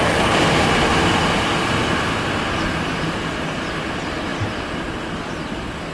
中城里, Yuli Township - Train traveling through
Next to the railway, Train traveling through
Zoom H2n MS +XY